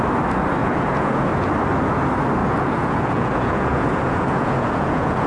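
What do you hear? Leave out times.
Steady road traffic noise from a multi-lane city street: a continuous rush of cars and pickup trucks, with a low engine hum that shifts in pitch as vehicles pass.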